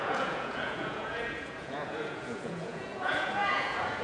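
Indistinct voices talking in a large hall.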